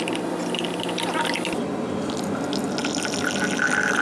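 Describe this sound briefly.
A metal spoon clinking and scraping against a glass jar as cocoa powder is stirred into water.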